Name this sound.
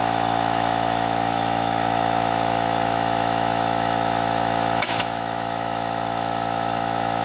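air compressor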